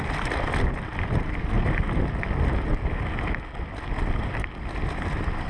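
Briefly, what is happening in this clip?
Mountain bike rolling fast down a rocky dirt trail: a steady rumble and rattle from tyres and frame over stones, with a few sharp knocks. Heavy wind buffets the microphone throughout.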